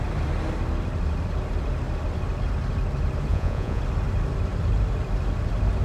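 Steady low rumble of distant city traffic, with no distinct events.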